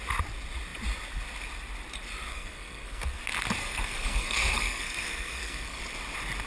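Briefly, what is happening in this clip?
Whitewater rushing past a slalom kayak running rapids, a steady churn of water with a low rumble beneath. Sharp splashes come at irregular moments.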